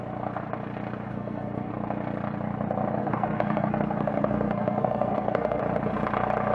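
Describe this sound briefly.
Eurocopter EC155 B1 helicopter, with twin turboshaft engines and a shrouded fenestron tail rotor, approaching and passing low.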